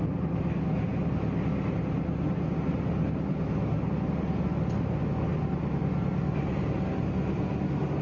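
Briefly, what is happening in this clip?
Diesel railcar (KRD commuter train) engine running under way, heard from inside the carriage.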